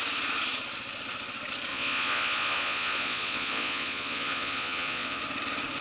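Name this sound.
motorcycle engine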